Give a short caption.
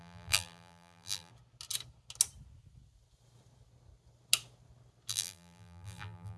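Sharp metal clicks and light taps of hand tools on a Porsche 944 engine's aluminium oil cooler housing, irregularly spaced.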